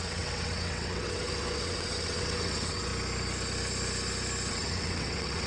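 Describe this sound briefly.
John Deere garden tractor's engine running at a steady speed.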